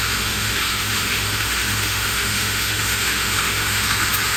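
Chicken cordon bleu frying in hot oil in a frying pan: a steady sizzle with a couple of faint ticks, over a low steady hum.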